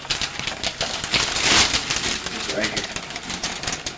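Wrapping paper rustling and crinkling in short scratchy bursts, loudest about two seconds in, as a child claws at a large gift-wrapped box, struggling to tear the paper open.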